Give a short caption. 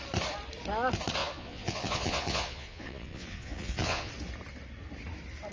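Paintball markers firing.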